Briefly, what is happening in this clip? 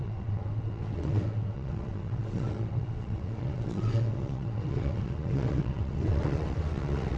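Electric commuter train running along the track, heard from the driver's cab: a steady low rumble of wheels on rail with scattered clicks.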